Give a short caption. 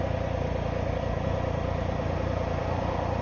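A vehicle engine idling with a steady hum.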